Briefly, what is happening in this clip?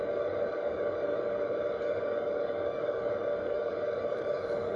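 Metal lathe rough-turning a 4140 steel shaft with a carbide insert under flood coolant.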